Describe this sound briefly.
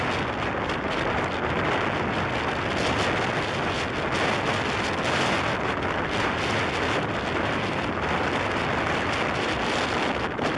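Wind buffeting the microphone: a steady, loud rushing noise that rises and falls in gusts.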